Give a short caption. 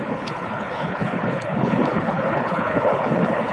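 Sikorsky CH-54A Skycrane heavy-lift helicopter in flight, its six-blade main rotor chopping in a steady rhythm over the running of its twin turbine engines.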